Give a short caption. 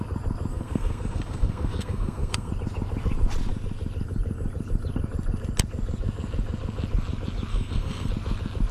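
A small engine running steadily with an even, fast pulse.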